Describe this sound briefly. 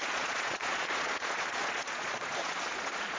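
Audience applauding: loud, dense and even clapping.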